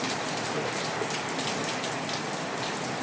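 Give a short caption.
Steady rain: a dense, even hiss with many individual drops ticking close by at irregular moments.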